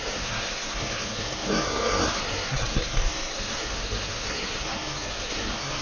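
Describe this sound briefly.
Steady hiss of a microphone's background noise.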